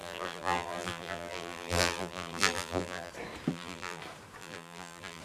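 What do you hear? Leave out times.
Six-and-a-half-week-old mastiff puppies giving short whimpers and grunts, with scuffling and mouthing noises as they squirm and nuzzle against an adult mastiff.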